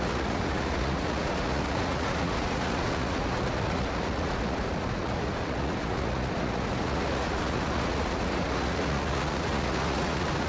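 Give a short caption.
Loud rushing airflow noise on an onboard camera's microphone during a model airplane's flight, mixed with the steady drone of its motor and propeller.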